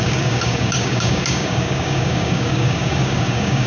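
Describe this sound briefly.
Steady low hum of a noisy kitchen machine running throughout.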